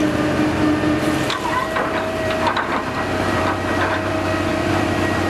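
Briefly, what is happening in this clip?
Menck M260 cable dragline at work: its engine running steadily under load.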